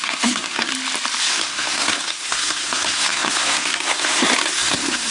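Green chillies and spices sizzling and crackling in hot oil in a large aluminium biryani pot. Sliced onions go into the oil partway through, and near the end a ladle starts stirring them.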